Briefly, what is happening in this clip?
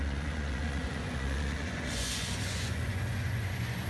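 Canadian Pacific diesel freight locomotives passing with a deep, steady engine drone.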